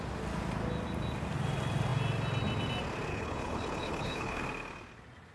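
Road traffic passing: vehicle engines and tyre noise from a van and motorcycles, swelling about one and a half seconds in and fading away about four and a half seconds in.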